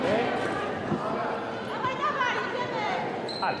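Reverberant sports-hall ambience during a fencing bout: scattered voices from around the hall mixed with short squeaks and thuds of fencers' footwork on the piste. A brief high tone sounds near the end.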